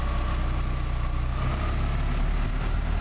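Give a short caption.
Diesel engine of a large Taylor forklift running as the truck drives and manoeuvres, the engine note rising and falling with the throttle.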